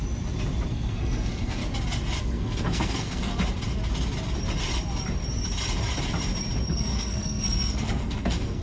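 Railroad caboose rolling along the track: a steady rumble of wheels on rail with scattered clicks, and a thin, high wheel squeal that is clearest from about four to eight seconds in.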